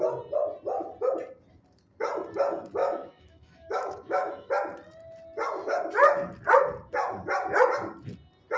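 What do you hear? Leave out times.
Dogs in neighbouring shelter kennels barking in quick runs of three to five barks with short pauses between runs.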